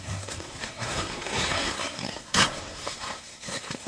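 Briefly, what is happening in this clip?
Handling noise of metal stovepipe sections being fitted onto a tent stove: knocks and clanks of the pipe over rustling of tent fabric and winter clothing.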